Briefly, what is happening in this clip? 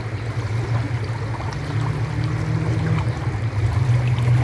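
Shallow pebbly stream running with a steady rushing and trickling, with a few faint clicks.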